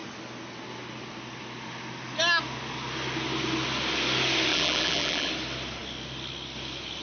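Highway traffic passing close by, with one vehicle rushing past loudest in the middle, over a steady low engine hum. Just under two and a half seconds in there is one short, loud, pitched burst.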